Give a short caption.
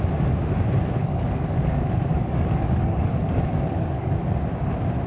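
Steady road and engine noise inside a car's cabin at highway speed: a low, even drone with a constant hum above it.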